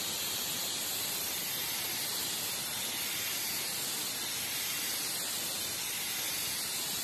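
Spray-welding gun running, a loud, steady hiss with no breaks as it sprays metal onto a crankshaft journal to build it back up.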